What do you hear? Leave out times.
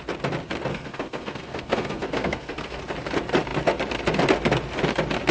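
Heavy rain pattering on a car's roof and glass, heard from inside the car: a dense, steady crackle of countless drops.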